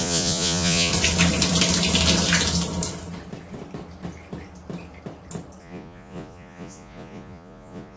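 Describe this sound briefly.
Shower head spraying water onto hands being rubbed together, a steady hissing spray with splashing.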